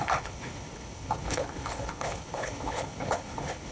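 Scattered small clicks and ticks of a screwdriver turning out the small screws that hold the LED cluster board in a traffic light module, with one sharper click about a third of a second in.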